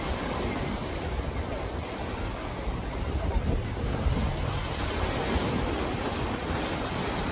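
Wind buffeting the microphone over the wash of surf and choppy water, with a powerboat running at speed through the waves.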